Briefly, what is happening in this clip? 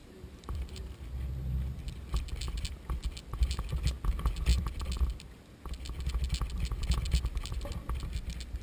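Underwater sound from a GoPro in its waterproof housing as it is lowered to the sea floor: a low rumble of water moving past the housing.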